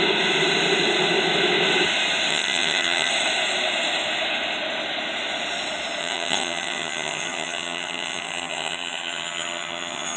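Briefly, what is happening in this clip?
Sikorsky S-92A helicopter running on the ground, its twin turboshaft engines and turning rotors making a loud, steady turbine noise.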